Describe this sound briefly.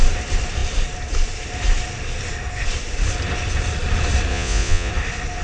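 Wind buffeting an action camera's microphone in gusts while a kiteboard planes over choppy sea, with the hiss of spray from the board and a faint steady tone underneath.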